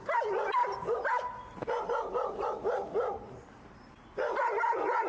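Puppy yapping and whining, a rapid run of short high-pitched yips, with a pause of under a second a little past the middle before it starts again.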